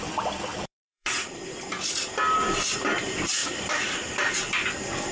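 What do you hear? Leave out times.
Pot of curry simmering with faint bubbling.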